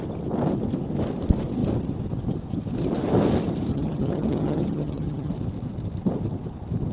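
Wind buffeting the microphone of a handheld camera outdoors: a noisy, uneven low rumble that swells about two and a half to four and a half seconds in.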